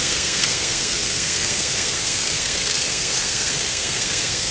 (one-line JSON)
{"title": "neurüdnitz/oderaue: river bank - the city, the country & me: reed swaying in the wind", "date": "2015-12-30 14:24:00", "description": "stormy afternoon, reed swaying in the wind\nthe city, the country & me: december 30, 2015", "latitude": "52.82", "longitude": "14.17", "altitude": "2", "timezone": "Europe/Berlin"}